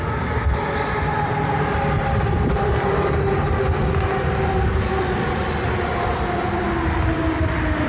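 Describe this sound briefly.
A steady engine drone with several tones that fall slowly in pitch, over a low, uneven rumble.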